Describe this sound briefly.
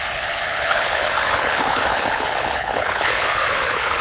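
Wild Badger 20-volt cordless electric chainsaw cutting through a log about 10 inches thick.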